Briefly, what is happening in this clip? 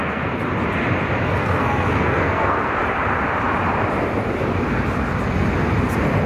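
Twin rear-mounted Rolls-Royce BR710 turbofans of a Bombardier Global 5000 running at takeoff power through the takeoff roll and lift-off.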